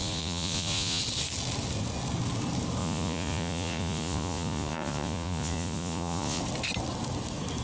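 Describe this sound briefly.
Slices of meat sizzling faintly and steadily on a hot griddle.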